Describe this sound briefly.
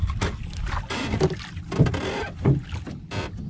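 Small wooden fishing boat at sea: a steady low rumble, with frequent short knocks and clicks as fishing line, hooks and bait are handled against the hull.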